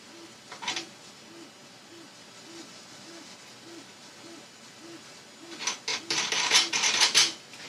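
Small hard parts clicking and rattling as hands handle the resin vat's thumb screws and knobs, with a brief click about a second in and a louder flurry of clicks and rattles about six seconds in. A faint low pulse repeats about every 0.6 seconds underneath.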